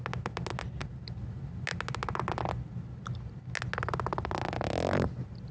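Beatbox lip roll done three times: lips pursed to one side and the jaw dropped, with air siphoned through the lips so they vibrate in a rapid run of pops. The third roll, starting near the fourth second, is the longest, about a second and a half, and the pops run together into a buzz.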